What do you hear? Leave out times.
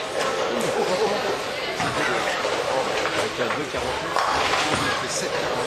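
Busy bowling-alley hubbub of many people talking.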